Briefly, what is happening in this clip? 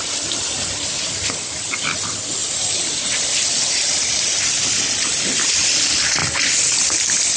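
Lawn sprinkler spraying water onto grass.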